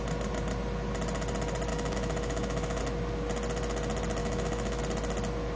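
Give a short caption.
Keihin IB22-NUJ motorcycle fuel injector being pulsed on an injector test bench during a spray pattern test: its solenoid clicks rapidly in a steady buzz.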